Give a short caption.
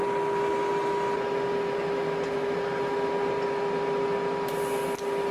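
TIG welding arc burning on stainless steel with pulse switched on.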